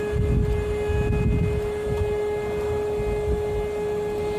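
Steady high-pitched whine of a CNC engraving machine's spindle running at constant speed, with low bumps in the first second and a half.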